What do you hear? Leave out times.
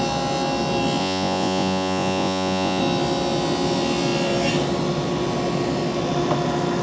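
Table saw running while a board is pushed at an angle across the barely raised blade, the teeth scraping sideways into the wood to cut a shallow cove pass.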